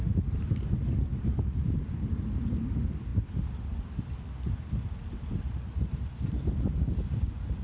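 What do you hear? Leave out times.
Low, steady rumble of wind buffeting the microphone and bicycle tyres rolling on a paved path while riding.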